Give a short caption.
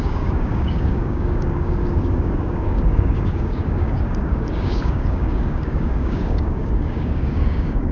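Wind buffeting the camera microphone outdoors by open water: a steady, ragged low rumble with a few faint clicks.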